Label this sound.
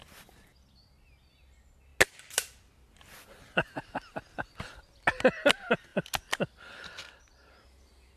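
air rifle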